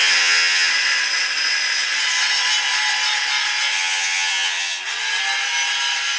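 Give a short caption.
A quick series of sharp taps.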